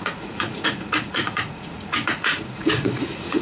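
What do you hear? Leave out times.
Torx screwdriver working the screws out of a DeWalt 18V XRP drill's plastic housing.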